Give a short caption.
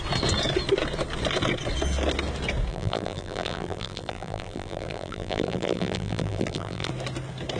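Pigeons' feet tapping and scratching on a car's hood and windshield, heard from inside the car as irregular light taps.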